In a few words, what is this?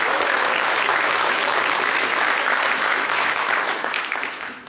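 applause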